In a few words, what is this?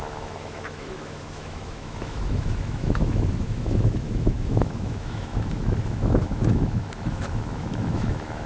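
wind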